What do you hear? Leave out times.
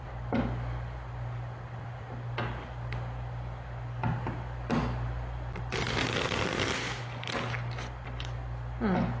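A deck of tarot cards being shuffled by hand.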